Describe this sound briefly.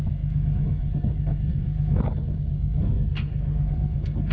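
John Deere 8310 tractor's six-cylinder diesel engine idling steadily, with a few sharp clicks and knocks over it.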